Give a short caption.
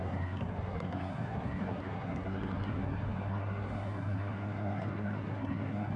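Lattice-boom truck crane's diesel engine running steadily as the crane drives along a wet road, growing slowly louder as it approaches, with tyre hiss on the wet surface.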